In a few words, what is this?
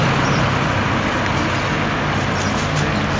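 bus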